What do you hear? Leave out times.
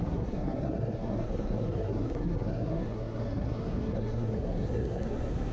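Tour helicopter's turbine engine and main rotor running steadily, heard from inside the cabin: a dense low rumble with a steady high whine over it.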